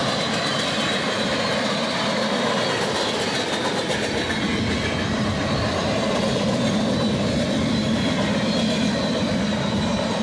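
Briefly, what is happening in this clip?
Freight cars of a long manifest train rolling past: a steady, loud rumble and clatter of steel wheels on rail.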